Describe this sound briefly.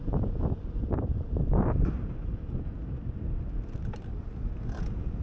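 Wind buffeting an action camera's microphone on a moving bicycle, in uneven gusts over a low, steady rumble from the bike rolling on the road.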